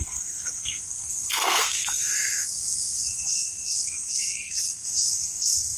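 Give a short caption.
Shallow stream water sloshing and splashing now and then as a man wades and works brush and a bamboo fish trap into place. Behind it is a steady high-pitched insect drone.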